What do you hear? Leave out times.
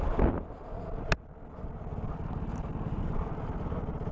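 KTM Duke 390's single-cylinder engine running under way.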